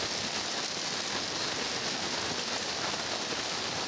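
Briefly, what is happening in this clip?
Heavy rain falling steadily: a dense, even hiss of rain.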